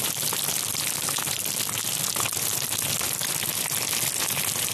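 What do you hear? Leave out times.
Steady rain falling: a dense, even patter of countless small drop hits with a bright hiss.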